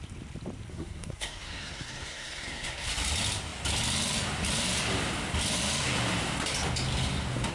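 Rock-crawling Chevrolet K5 Blazer's engine running, picking up and working harder about three seconds in, with bursts of hiss over it.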